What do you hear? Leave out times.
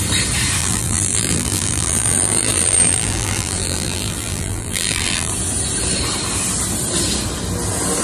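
Double-stack container well cars of a CSX intermodal freight train rolling past close by: a steady rumble of steel wheels on rail, with a few faint, brief high squeals from the wheels.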